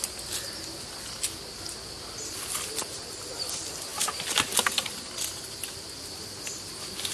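Steady high-pitched insect drone, with scattered rustles and a quick cluster of sharp snaps about four seconds in.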